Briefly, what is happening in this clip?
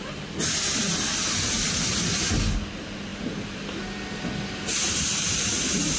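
Two loud bursts of compressed-air hiss from a city bus's pneumatic system, each starting and stopping abruptly.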